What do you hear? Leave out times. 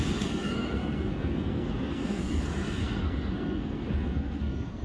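New York City subway train running through a tunnel: a loud, steady rumble of wheels on rails.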